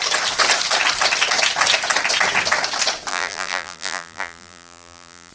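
Congregation applauding with scattered hand claps that thin out to a few last claps and stop about four and a half seconds in.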